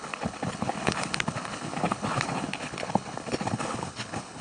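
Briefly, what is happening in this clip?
Two bulls fighting head to head: irregular knocks and scuffs of horns and hooves on dry grass.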